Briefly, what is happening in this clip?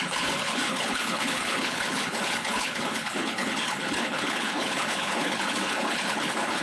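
Tamil temple band playing loudly and without a break: thavil barrel drums beaten with sticks in a fast, dense rhythm, nadaswaram pipes sounding a sustained reedy tone, and a constant metallic jingling over the top.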